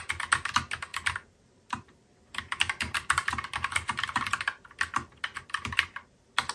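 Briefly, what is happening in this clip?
Typing on a Wombat Coleus mechanical keyboard.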